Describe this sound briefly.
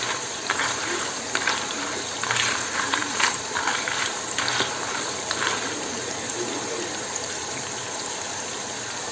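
A steady watery hiss of liquid in a kitchen.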